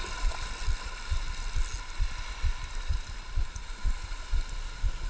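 Small spinning reel (Shimano Stradic 1000HG) being cranked steadily to bring in a hooked fish, a faint even whir under irregular low thumps.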